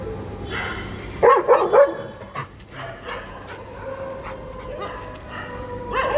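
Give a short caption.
Dogs barking and yipping in short repeated calls.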